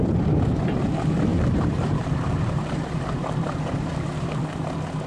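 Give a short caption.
Engine of a Downeast Northern Bay 36 flybridge cruiser running at low speed as the boat moves off across the harbour, a steady low hum over water noise.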